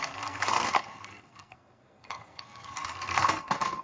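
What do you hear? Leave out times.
Toy ambulance being handled: scattered clicks and light rattles of its plastic and metal body.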